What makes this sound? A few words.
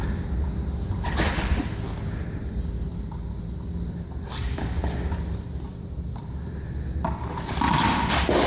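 footsteps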